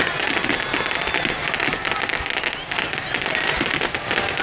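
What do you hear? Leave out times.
Fireworks finale barrage.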